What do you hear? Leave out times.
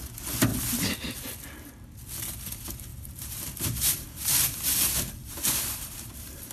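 Dry straw bedding rustling in fits and starts as rabbits dig into it and pull it about.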